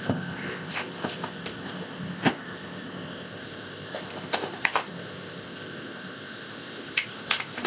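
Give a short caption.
Yoder pellet smoker running with a steady hum and a thin whine, while burger patties sizzle on its grate. A metal spatula clicks and scrapes against the grate from time to time.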